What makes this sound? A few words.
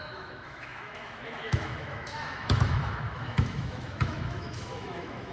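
scoreboard buzzer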